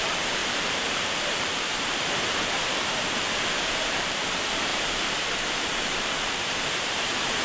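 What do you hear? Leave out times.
Waterfall: the steady rushing hiss of water cascading down a rock face into a pool.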